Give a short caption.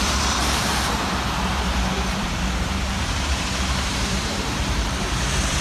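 Diesel buses running at low speed in a slow queue, a steady engine rumble, with several short hisses of air brakes releasing.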